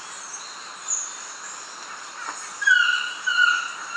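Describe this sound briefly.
Black-mandibled toucan calling.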